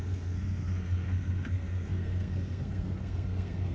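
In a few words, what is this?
combine harvester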